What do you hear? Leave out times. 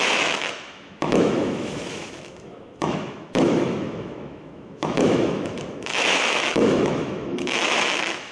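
Compact 48-shot fireworks cake with 26 mm tubes firing shot after shot.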